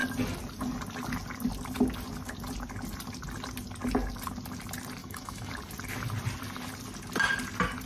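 Wooden spoon stirring cubed potatoes into a pan of simmering tomato-based pork stew, with soft scrapes and clicks against the pan over a faint steady hum. Near the end come two sharp knocks close together as the spoon strikes the pan.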